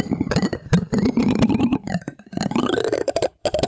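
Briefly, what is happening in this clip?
Plastic spoon rubbed and tapped close to the microphone.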